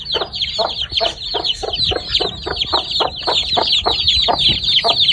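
A brood of young chicks peeping without pause, with many high, falling cheeps overlapping. Under them a mother hen gives short clucks, several a second.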